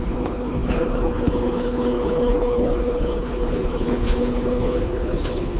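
Interior of an R142A subway car running between stations: a steady rumble of wheels on rail with a constant whine, and a sharp click about one and a half seconds in.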